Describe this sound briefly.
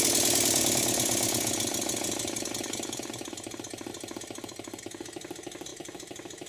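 Stuart Double 10 twin-cylinder vertical model steam engine running with a rapid, even beat, its eccentrics freshly adjusted so that it runs well in forward and reverse gear.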